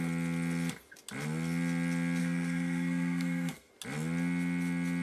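Vacuum pump of an electric desoldering gun switched on and off in bursts, sucking solder from a switch's pins: a steady hum that stops about a second in, runs again for a couple of seconds, and starts once more near the end. Each start is a quick rising whine as the pump motor spins up.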